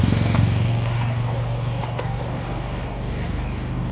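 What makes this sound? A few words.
engine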